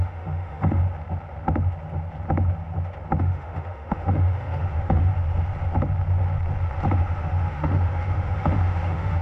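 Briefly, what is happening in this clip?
Heavy rain hitting the microphone as a dense, irregular crackle of drops.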